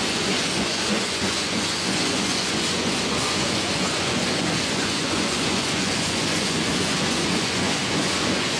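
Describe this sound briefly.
Empty flat freight wagons rolling past at speed: a steady noise of steel wheels running on the rails.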